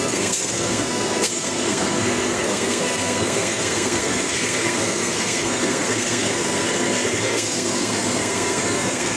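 Short-cycle melamine laminating hot press line running: a steady, dense mechanical clatter and hum from the board-handling conveyors and feed frame, with a couple of sharp clicks in the first two seconds.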